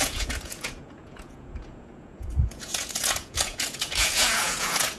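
Plastic and foil toy packaging crinkling and tearing as it is handled and pulled open, in bouts: one at the start and a longer one from about two and a half seconds in.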